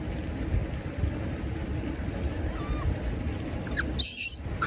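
Two short, high-pitched animal calls close together about four seconds in, the first the loudest sound here, over a steady low rumble; a fainter brief rising call comes a little before them.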